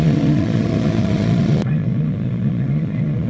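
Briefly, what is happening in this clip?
Several 600cc racing motorcycles running together as the pack rides past, their overlapping engine notes rising and falling.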